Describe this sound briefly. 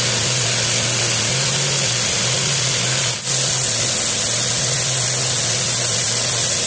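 Homemade motor-driven saw running steadily while cutting a curve in Sintra (PVC foam) board.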